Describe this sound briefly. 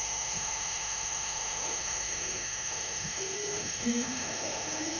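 CO2 laser cutter slowly cutting a circle in thick acrylic. The gantry's stepper motors whine in two tones that rise and fall against each other as the head travels round the curve, over a steady air-assist hiss.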